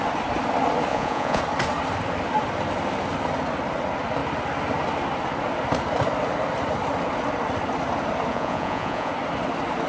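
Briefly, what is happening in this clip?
Small engine of a motorized rail trolley running steadily as it rolls along the track.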